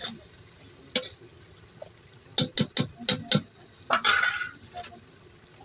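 A metal spoon scraping and stirring in a metal wok, with a few scattered clicks. About two seconds in come five quick, sharp metal taps, the spoon knocked against the wok's rim, followed by a short scrape.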